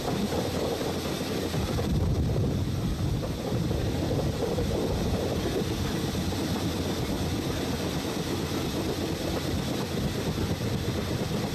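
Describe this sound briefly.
Passenger coaches of a moving train running along the track: a steady rumble of wheels on rails, heard from an open carriage window.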